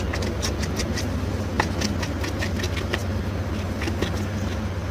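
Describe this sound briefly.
Chef's knife chopping through raw liver and tapping on a wooden cutting board: irregular sharp taps, some in quick runs, over a steady low hum.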